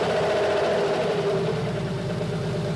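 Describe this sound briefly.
Turbocharged BMW M50 straight-six catching and running.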